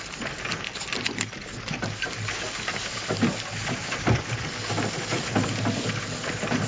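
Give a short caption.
Soft, dense crackling and tapping close to the microphone, many small clicks in quick succession.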